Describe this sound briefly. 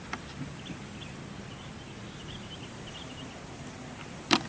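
Steady faint insect buzzing in the scrub.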